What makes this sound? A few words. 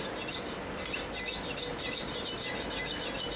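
hand saw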